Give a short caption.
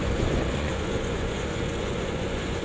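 Motorcycle engine running steadily while riding along a dirt track, with wind rumbling on the microphone.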